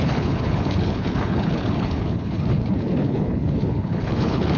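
Wind buffeting the camcorder microphone with a steady low rumble while riding a steel Intamin Mega Coaster at speed.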